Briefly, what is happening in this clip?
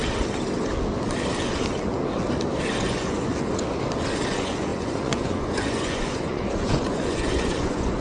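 Steady rumble of wind and sea on an open fishing boat.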